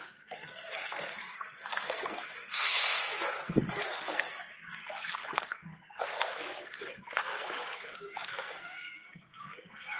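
Floodwater splashing and sloshing in irregular bursts as someone wades through a flooded street, with a louder splash about two and a half seconds in.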